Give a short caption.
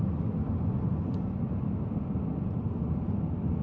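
Steady road and engine noise heard from inside a moving car.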